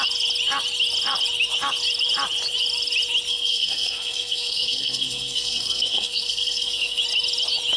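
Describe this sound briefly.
Night chorus of insects and frogs at a waterhole: a dense, continuous high trilling.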